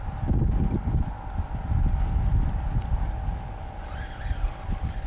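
Wind buffeting the camera microphone as an uneven low rumble that gusts up about half a second in.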